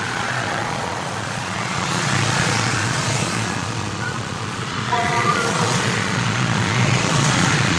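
Distant road traffic: a steady low rumble under an even background hiss, with a few faint short tones about halfway through.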